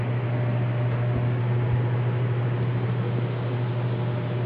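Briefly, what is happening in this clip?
Steady low mechanical hum over an even hiss, from a running electric appliance.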